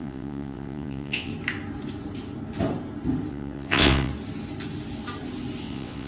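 Small clicks and knocks of items being picked up and set down at a bathroom sink, with a louder, deeper thump about three and a half seconds in, over a steady background hum.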